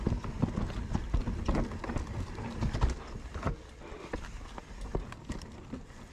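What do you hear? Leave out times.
Mountain bike ridden down rocky singletrack: tyres rolling and clattering over rock and roots, and the bike rattling, with a low rumble of wind on the handlebar-mounted microphone.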